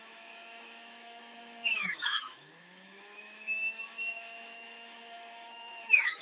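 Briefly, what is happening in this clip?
Electric juicer running with a steady motor hum.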